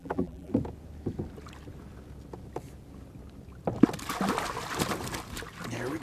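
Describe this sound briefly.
A hooked rainbow trout splashing and thrashing at the surface beside a kayak as it is brought to the landing net.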